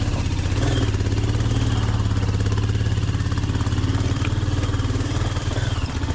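Motorcycle engine running at low speed with a steady low pulsing beat as the bike is ridden slowly over a rough, rocky dirt track. The engine note lifts slightly about half a second in and eases off near the end.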